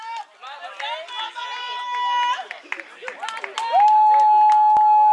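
Softball players' voices calling out around the diamond, with two long, high held shouts. The second shout is the loudest, about two seconds long, with a short rise at the start. A sharp knock comes in the middle of it.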